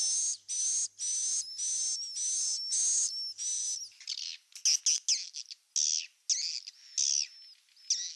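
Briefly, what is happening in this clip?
Swiftlets twittering.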